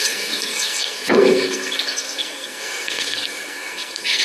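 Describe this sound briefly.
Small birds chirping faintly in short high calls.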